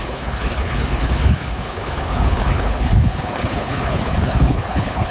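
Storm wind blowing hard across the microphone: a steady rushing noise with several irregular low buffeting gusts.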